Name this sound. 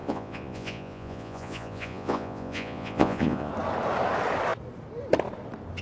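tennis ball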